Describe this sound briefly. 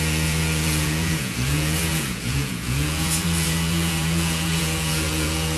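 Chainsaw running continuously, its pitch repeatedly dipping and climbing back in quick runs.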